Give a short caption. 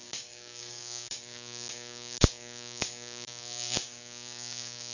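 Jacob's ladder high-voltage arc between copper-rod electrodes, fed by a 15,000-volt neon sign transformer. It gives a loud, harsh electrical buzz with a crackling hiss.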